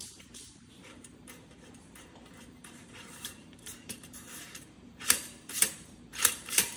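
Light scattered clicks and taps of a black plastic two-slice toaster being handled, then four sharp clicks over about a second and a half near the end. A faint steady low hum runs underneath.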